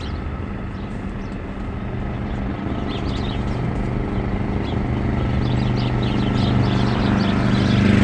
Av. Daniel Rops, Aix-les-Bains, France - repère de moineaux
Un repère de moineaux dans la végétation grimpante du mur du cinéma "lesToiles du Lac" beaucoup de circulation ici.
France métropolitaine, France, 18 February 2018